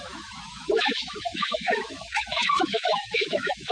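Indistinct, muffled voice on a low-fidelity tape recording.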